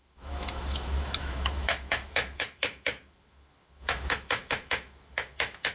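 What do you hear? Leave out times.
Hammer tapping on a pipe used as a driver to seat a new bearing into an electric motor's aluminium end bell. The taps are sharp and come in short runs.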